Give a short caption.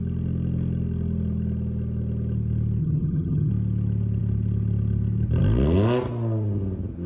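Mini Cooper exhaust with a dual catback and Muffkidz muffler.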